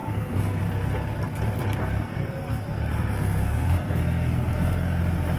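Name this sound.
backhoe loader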